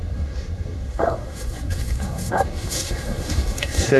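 A fox giving two short, soft calls about a second apart.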